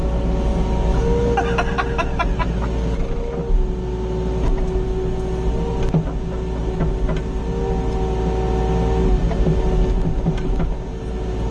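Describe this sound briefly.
Mini excavator running, heard from inside its cab: a steady engine rumble with a hydraulic whine whose pitch steps up and down now and then as the machine works.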